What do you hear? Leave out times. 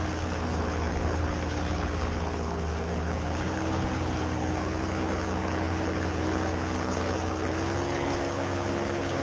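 Paramotor engine and propeller in flight.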